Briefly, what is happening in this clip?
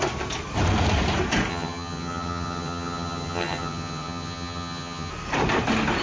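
Garbage truck running, with a steady whine that wavers a little in pitch and repeated clanks and bangs.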